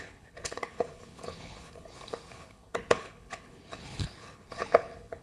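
Screwdriver turning the fixing screw of a plastic stove power socket's cover: a run of small, irregular clicks and scrapes of metal on screw and plastic, with a few sharper clicks past the middle.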